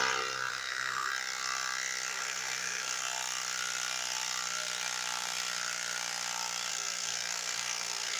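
Kobalt XTR 24-volt max cordless impact driver hammering steadily as it drives a long screw into the end grain of a log, then cutting off suddenly near the end with the screw not fully driven. It is running on a nearly flat battery whose charge light is flashing.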